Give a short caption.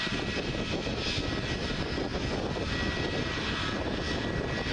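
Airbus A320neo's CFM LEAP-1A turbofan engines running steadily at low taxi power as the airliner rolls slowly along the runway: an even jet rush with a thin, steady high whine above it.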